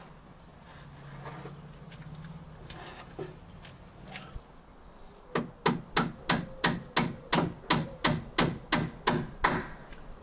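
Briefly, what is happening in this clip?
Hammer tapping cheap steel nails into the plywood hull panels.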